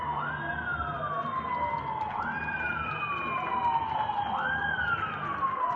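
A siren wailing over and over, each cycle a quick rise in pitch followed by a slow fall, about once every two seconds, with a second higher tone gliding alongside.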